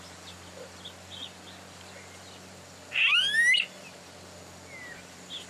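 Smooth-billed ani giving a single rising, whining call lasting under a second, about two and a half seconds in.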